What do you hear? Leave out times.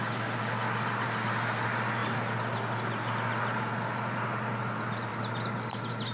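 Steady outdoor background noise with a constant low hum.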